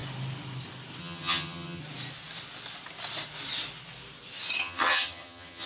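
Plastic bags crackling and rustling as snacks are packed by hand, with scattered light clinks and one sharp clatter about five seconds in.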